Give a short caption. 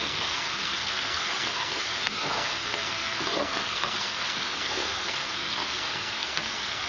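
Chili paste (balado) frying in hot oil in a pan, giving a steady, even sizzle.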